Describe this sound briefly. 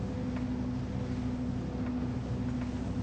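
A steady low droning hum over a hiss, like a large engine.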